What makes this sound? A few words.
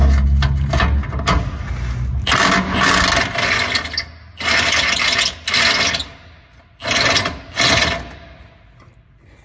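impact wrench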